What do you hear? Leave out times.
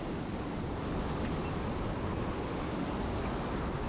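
Ocean surf washing steadily against the rocky shore, with wind noise on the microphone.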